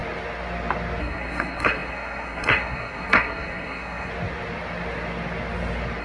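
Kitchen knife chopping through vegetable chunks onto a wooden cutting board: sharp knocks of the blade hitting the board, a couple of faint ones and then three louder ones a little under a second apart in the middle.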